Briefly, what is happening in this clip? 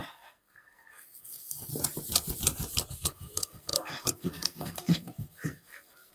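Wet hands scrubbing and slapping the plastic side panel of a washing machine cabinet, with water splashing. It comes in two spells of quick rubbing strokes.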